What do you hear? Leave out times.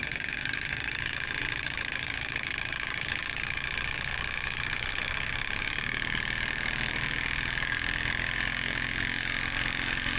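Stuart Models 10V single-cylinder model steam engine running fast on compressed air: a rapid, steady exhaust beat under a strong hiss of escaping air.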